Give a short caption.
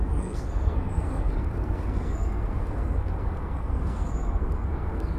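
Steady low rumble of city traffic, with small birds making repeated short, high chirps over it.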